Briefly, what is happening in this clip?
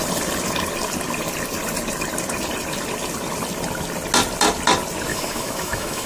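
Metal ladle stirring chopped tomatoes in an aluminium pot, clinking and scraping against the pot's side.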